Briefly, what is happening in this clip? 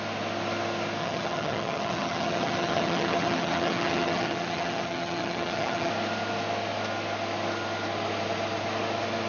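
Engine of a mobile boat hoist (travel lift) running steadily as the lift drives across the yard carrying a sailboat in its slings.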